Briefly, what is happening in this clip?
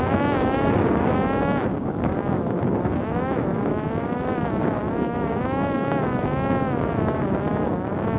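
Electric pusher motor and propeller of a Parrot Disco fixed-wing drone buzzing, its pitch wavering up and down continually as the throttle and airspeed change, over a steady rushing noise.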